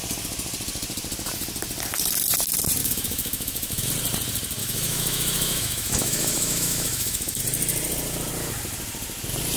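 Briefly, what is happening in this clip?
A small motorcycle engine idling steadily.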